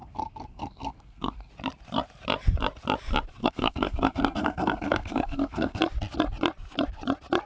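Pig grunting close up, a quick run of short repeated grunts, several a second, that stops near the end.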